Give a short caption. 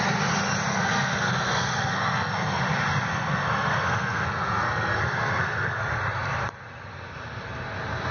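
Regional jet's turbofan engines at takeoff power.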